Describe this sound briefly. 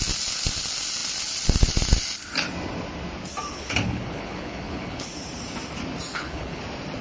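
Arc welding torches of an automatic beam welding machine welding at both ends at once.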